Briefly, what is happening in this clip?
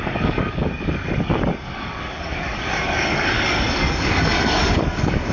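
Jet engines of a Boeing 757-200 on final approach, passing low overhead with landing gear down.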